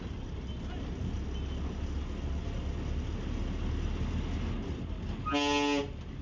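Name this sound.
bus horn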